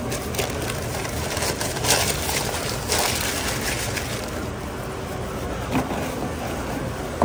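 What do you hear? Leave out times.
Food-prep handling noises: rustling and crinkling of plastic gloves, bag and paper as a wrap is bagged and napkins are pulled.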